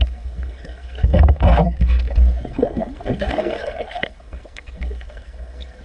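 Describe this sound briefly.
Muffled underwater water noise picked up by a camera held below the surface: irregular gurgling and sloshing surges with a low rumble as the water moves around the camera.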